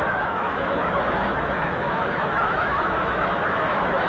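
Live studio audience laughing steadily on a 1940s radio broadcast recording.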